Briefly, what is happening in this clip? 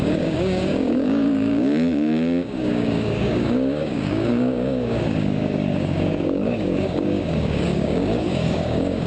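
2011 KTM 350 XC-F's single-cylinder four-stroke engine, heard from a helmet-mounted camera, revving up and falling off over and over under hard throttle.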